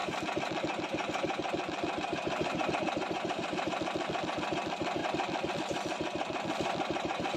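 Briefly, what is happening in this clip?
Small boat engine running steadily at an even speed, with a fast, regular beat.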